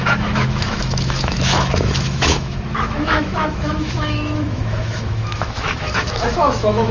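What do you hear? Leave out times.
Dogs play-wrestling at close range.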